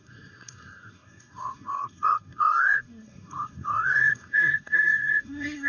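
A person whistling a short tune. A few short notes step upward in pitch, followed by two rising slides and several held notes near the end.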